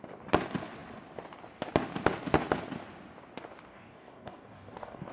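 Fireworks exploding: a sharp bang about half a second in, a quick run of bangs and pops around two to three seconds in, then a few fainter pops.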